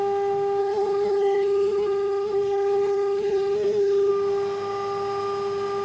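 CNC router's high-speed electric spindle whining at a steady pitch while its bit routes into a wood board, with a rushing cutting noise underneath. The sound drops slightly in loudness about four and a half seconds in.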